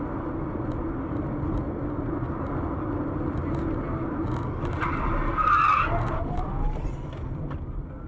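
Car driving on a road, heard from inside the cabin: steady engine and tyre noise. A louder high-pitched noise about a second and a half long comes around four and a half seconds in.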